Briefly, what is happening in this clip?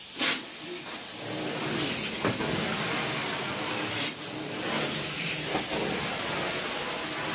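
Carpet-cleaning extraction wand drawn across carpet: a steady rushing hiss of suction and spray.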